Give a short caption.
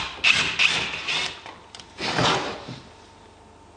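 A cordless drill/driver drives screws through a plywood template into a pine blank in several short bursts.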